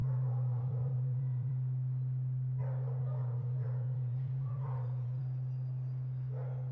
Pl. des Héros, Arras, France - Carillon - Beffroi - Arras
Arras (Pas-de-Calais)
Carillon du beffroi d'Arras - Ritournelles automatisées
l'heure - le quart-d'heure - la demi-heure - les trois-quart-d'heure